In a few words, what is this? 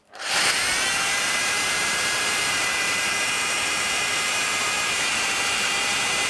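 circular saw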